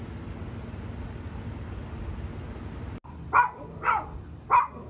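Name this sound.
dog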